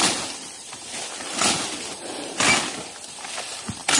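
A machete slashing through leafy undergrowth: four sharp cuts spread irregularly over a few seconds, the last the loudest.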